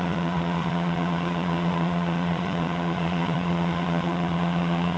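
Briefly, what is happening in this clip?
Interior sound of a Tokyo Metro Ginza Line 1000-series subway car running through the tunnel: a steady rumble of wheels on rail under a constant low hum, with occasional faint ticks.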